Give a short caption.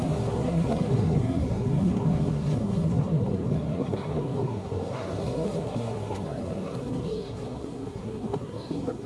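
Car engine and tyre noise from inside the cabin while driving through town traffic, a steady low hum with a few short clicks and knocks along the way.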